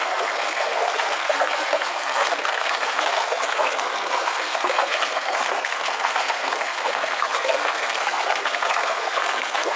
Fish Release
Fish being released into a river
fish, swimming